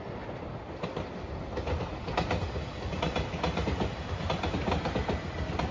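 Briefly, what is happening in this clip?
JR Shikoku 8000 series electric limited express passing at speed: a steady rumble with a rapid run of wheel clicks over the rail joints.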